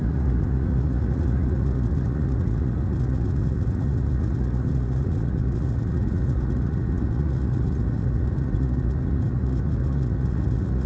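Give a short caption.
Steady low rumble inside the cabin of a Boeing 737-800 as it taxis, its CFM56 jet engines running at low thrust.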